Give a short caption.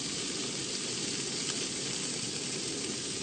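Frying sizzle of hot oil in a pan.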